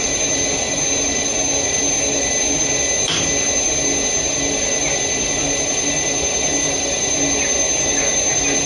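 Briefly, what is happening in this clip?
Electric potter's wheel running at steady speed with a faint hum and a thin, steady high whine.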